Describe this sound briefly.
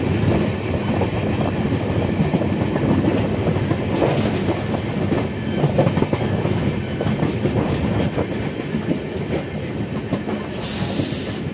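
Passenger express train running on the rails, heard through the coach's open window: a steady rumble and clatter of the wheels with wind noise.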